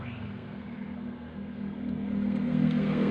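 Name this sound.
vehicle engine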